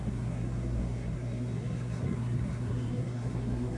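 Steady low machine hum, unchanging throughout.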